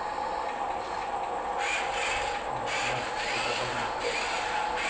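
HUINA 1574 1:14 RC concrete mixer truck's small electric motors running with a steady whine, joined from about one and a half seconds in by several short rising whirs and rubbing as the truck shifts across the wooden tabletop.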